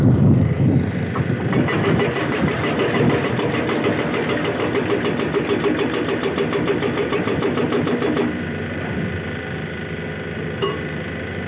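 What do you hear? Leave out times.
SHS 81 hydraulic rock breaker on an excavator hammering rock with rapid, continuous blows over the excavator's engine.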